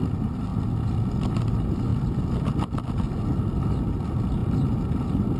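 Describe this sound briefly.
Steady rumble of a bicycle riding over wet pavement, heard through a GoPro Hero 2 mounted on the handlebars, with a few sharp knocks as it rolls over bumps.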